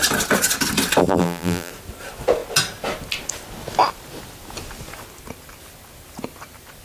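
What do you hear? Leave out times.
Fork whisking an olive-oil, mustard and honey dressing in a small metal bowl.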